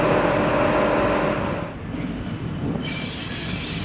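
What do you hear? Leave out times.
A diesel train running on the rails.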